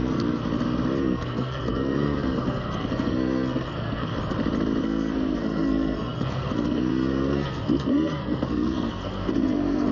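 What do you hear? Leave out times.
KTM 300 two-stroke dirt bike engine pulling at low trail speed, the revs rising and falling in quick waves as the throttle is worked over rough, rocky ground.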